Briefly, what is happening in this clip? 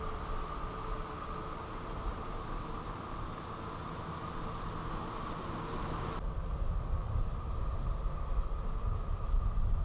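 Kubota M6040SU tractor's diesel engine running steadily under load while its rear rotavator churns wet paddy mud, a constant machine drone with a high whine over a low rumble.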